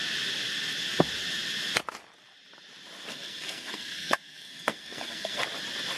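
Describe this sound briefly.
A steady, high insect chorus buzzing in the forest.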